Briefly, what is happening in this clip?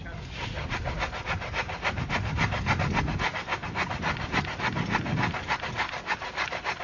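A hand saw cutting dead oak wood.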